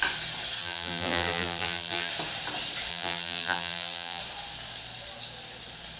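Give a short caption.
Garlic frying in hot oil with a steady sizzle, while a spoon stirs it, clicking and scraping against the pan.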